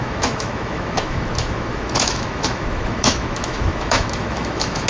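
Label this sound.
laptop bezel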